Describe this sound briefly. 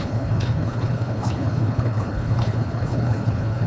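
Water being gulped from a large plastic jug in one long, unbroken drink: steady swallowing with small faint clicks.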